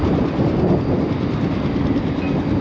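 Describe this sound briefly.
Steady wind rushing and buffeting on the microphone, a low, unbroken rumble with no pauses.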